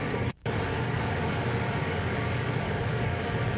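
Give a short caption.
Burlington Northern diesel freight locomotives running steadily, heard from a vehicle pacing alongside with constant road and wind noise. The locomotive's horn sounds a chord of several notes.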